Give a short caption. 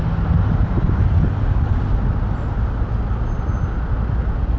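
Street traffic on a city street: a steady mix of car and heavier vehicle engines and tyre noise, with a low rumble throughout.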